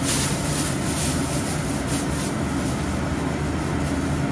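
Steady hiss over a low hum from a frying pan of chicken drumsticks in soy-sauce liquid, heating on an induction hob as it comes up to a simmer.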